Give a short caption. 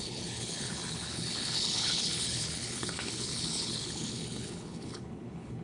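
Small clockwork motor of a wind-up toy tractor whirring steadily as the toy runs along a cardboard track groove in a board book.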